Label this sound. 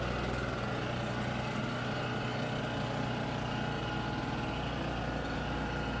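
leaf blower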